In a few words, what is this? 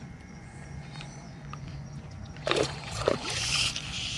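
fish splash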